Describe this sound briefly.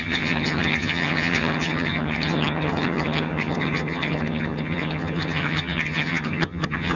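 Water rushing and bubbling against a camera at or just under the surface, as a steady churning noise.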